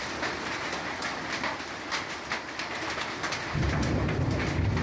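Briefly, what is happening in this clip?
Heavy rain of a hailstorm pouring steadily, with scattered sharp ticks of hailstones striking surfaces.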